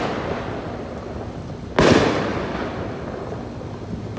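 Aerial fireworks going off with sharp bangs: one right at the start, another about two seconds in and a third near the end, each trailing off in an echo that dies away over a second or so.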